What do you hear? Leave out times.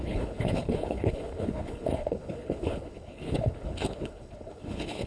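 Footsteps crunching and scuffing over snow-covered stones and rubble, with clothing and gear rustling close to the microphone.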